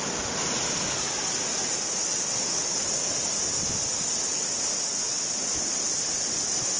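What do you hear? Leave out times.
Ocean surf washing onto a sandy beach as a steady hiss, with wind buffeting the microphone in low rumbling gusts several times.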